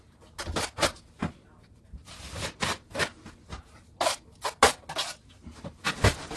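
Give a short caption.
Metal spackle knife scraping setting-type spackle onto and across drywall patches, and scraping against the mud pan as it is loaded. It comes as runs of short, irregular strokes.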